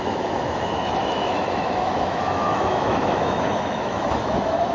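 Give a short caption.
Siemens Combino articulated tram rolling past on street rails, with short squeals from its wheels on the curved track.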